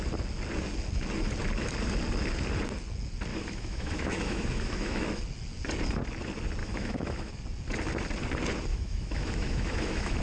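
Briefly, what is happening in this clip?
Mountain bike descending fast on a gravel trail: tyres rolling over loose stone and wind rushing on the microphone, with frequent short knocks and rattles from the bike over bumps.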